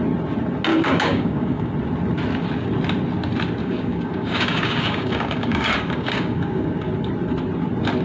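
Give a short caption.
Steady low rush of a gas stove burner heating a steel pot of water.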